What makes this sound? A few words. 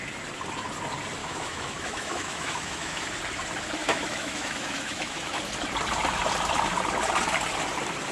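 water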